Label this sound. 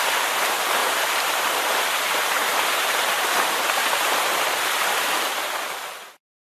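hiss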